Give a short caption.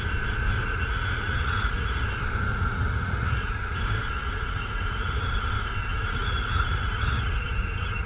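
Honda CRF250L's 250 cc single-cylinder four-stroke engine running steadily as the bike rides a gravel road, over a low rumble of wind and road noise.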